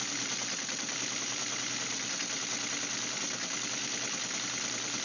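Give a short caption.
Typewriter typing rapidly.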